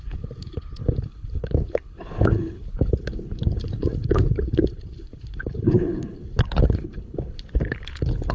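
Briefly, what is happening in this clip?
Water gurgling and rushing around an underwater camera as a freediver dives, in irregular low surges with occasional knocks.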